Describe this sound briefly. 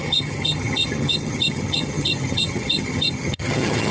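Kubota DC-70 Plus combine harvester's diesel engine running steadily under load.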